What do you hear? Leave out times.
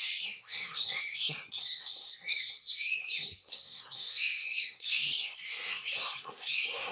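A troop of rhesus macaques calling loudly, with many short, overlapping high squeals and shrieks and some harsher grunting calls.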